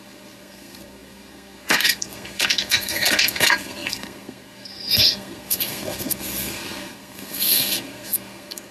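A page of a hardcover picture book being turned and the book handled: a cluster of paper rustles and small clicks about one and a half seconds in, then a sharp click and a few fainter rustles.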